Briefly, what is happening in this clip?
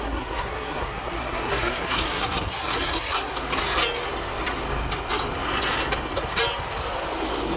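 MTZ-82 Belarus tractor's four-cylinder diesel engine running, heard from inside the cab, as a steady low drone with scattered rattles and clicks.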